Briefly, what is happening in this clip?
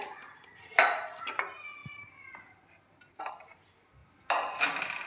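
Plastic dinnerware bowls and a lidded serving dish clacking as they are picked up and set down on a stone floor.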